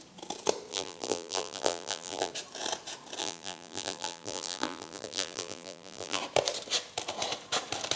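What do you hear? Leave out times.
Scissors cutting a circle out of a sheet of cardboard: many quick, irregular snips.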